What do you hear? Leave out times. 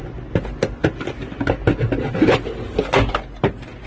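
A cardboard smartphone box being handled: the lid slid off and the phone lifted out of its tray, giving scattered taps, clicks and light scrapes.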